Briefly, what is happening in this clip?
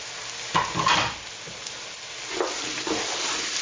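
Diced vegetables sizzling in oil in a stainless steel pot while a wooden spoon stirs them, scraping across the pot in short strokes.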